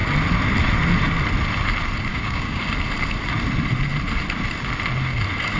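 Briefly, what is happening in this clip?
Steady rush of wind and skis sliding over packed snow, picked up by a chest-mounted GoPro HD Hero camera during a fast downhill ski run.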